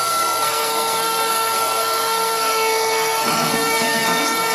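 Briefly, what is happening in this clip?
Belt-driven CNC router cutting end-grain wood: the spindle runs with a steady whine over a hiss of cutting, while lower motor tones slide up and down as the machine traces the curved outline. This is the first, half-depth pass of an inlay plug cut.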